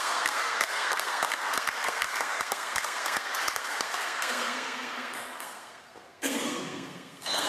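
Scattered clapping from a few spectators after a table tennis point, many irregular claps dying away about three and a half seconds in. Two sudden louder sounds follow near the end.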